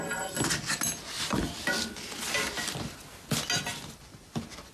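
Metal anti-roll bar drop link and rubber bush being handled and fitted together by hand: a scatter of sharp clinks and knocks, some with a brief metallic ring, the sharpest about a second in.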